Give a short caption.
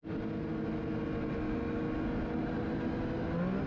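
Snowmobile engine running while riding along a trail, its pitch rising and falling as the throttle is opened and eased.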